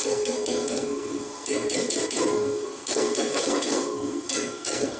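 Plastic colander knocked against the rim of a steel cooking pot to shake out the last chopped potatoes and eggplant, in four quick bursts of sharp knocks.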